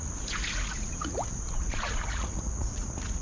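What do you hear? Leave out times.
Water splashing and sloshing in scattered bursts.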